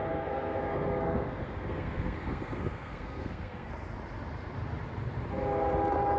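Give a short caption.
A train's air horn sounding a chord of several notes.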